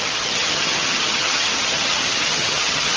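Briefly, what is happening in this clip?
Indoor waterfall: a sheet of water cascading down a four-storey wall into the pool below, a steady even hiss.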